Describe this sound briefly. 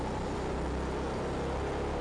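Go-kart engine running hard through a practice lap, its pitch slowly rising and falling as the kart accelerates and slows through the corners. The sound is loud and continuous, with a heavy rushing noise underneath.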